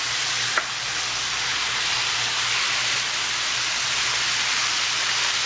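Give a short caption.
Stir-fry vegetables sizzling steadily in a hot stainless skillet as tamari and sesame oil are poured in.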